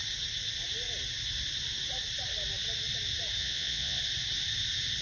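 A steady, high-pitched chorus of insects. Faint, low wavering calls come through about a second in and again between two and three and a half seconds in.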